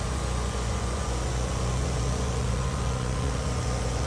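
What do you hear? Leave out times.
Stump grinder running.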